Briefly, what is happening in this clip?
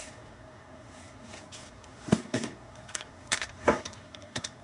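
Small electric screwdriver running in several short runs.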